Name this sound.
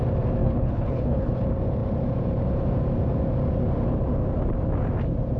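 ATV engine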